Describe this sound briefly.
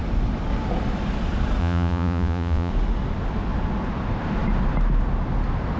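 City road traffic heard from a bicycle: cars running close alongside and passing, over a steady low rumble.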